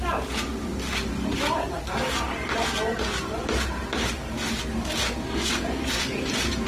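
Shaving brush working lather over the face and neck: faint, irregular soft scratchy strokes.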